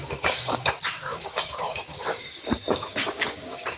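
Close-miked eating sounds: wet chewing and lip smacking, in irregular clicks and smacks, from a mouthful of rice and curry.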